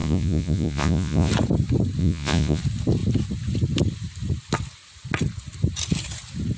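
Curved hooked chopping blade striking a dry coconut's fibrous husk, a series of sharp, irregular chops about one or two a second as the husk is hacked away. A low rumble sits under the first half and fades out about halfway through.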